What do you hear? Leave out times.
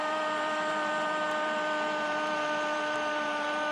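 A Spanish-language TV football commentator's long, drawn-out "Gooool!" cry, one steady held note, over a stadium crowd cheering a goal.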